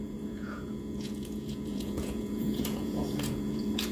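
A person biting into a taco and chewing, with faint, scattered wet squishy mouth clicks over a steady low hum.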